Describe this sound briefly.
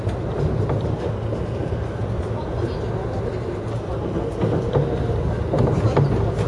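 E231 series electric commuter train running along the track, heard from inside the front car: a steady rumble of wheels on rail with occasional sharp clicks.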